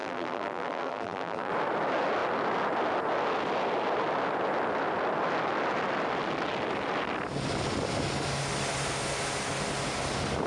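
Speedboat under way: wind buffeting the microphone over the rush of water along the hull. About two-thirds of the way through, the sound switches to a brighter hiss with a steady engine hum, which cuts off abruptly near the end.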